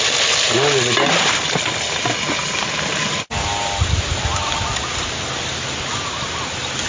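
Water poured into a hot pot of stone crabs over a wood fire, sizzling and hissing steadily. About three and a half seconds in, the sound breaks off briefly and a quieter hiss follows.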